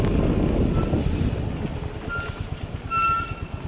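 Low rumble of a flatbed trailer truck and road noise, easing off slightly, with a short high beep about two seconds in and a longer, louder beep just after three seconds.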